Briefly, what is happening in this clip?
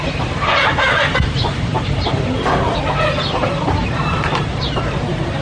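Chickens clucking.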